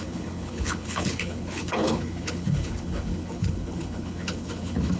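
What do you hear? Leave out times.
Butter in a frying pan crackling and popping irregularly under a quesadilla as the pan sits off the heat.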